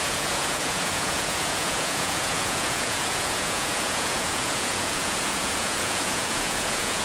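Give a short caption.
Waterfall pouring: a steady, even rush of falling water that does not change.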